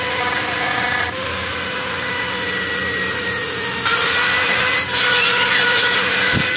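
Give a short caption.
A KOVA handheld rotary tool running at steady speed, its bit cutting a circular hole through a thin white plastic sheet: a steady motor whine over rasping cutting noise.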